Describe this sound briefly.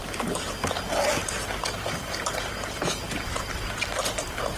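Four-and-a-half-week-old Doberman puppies suckling from their mother: soft, irregular smacking and clicking of nursing mouths.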